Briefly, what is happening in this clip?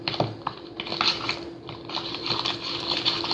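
Fingers kneading and poking freshly made glue slime in a plastic tub.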